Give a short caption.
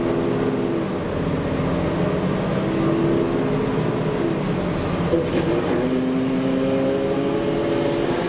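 Cummins ISL diesel engine of a 2010 Gillig Low Floor bus, heard from inside the cabin. It idles with a steady low hum.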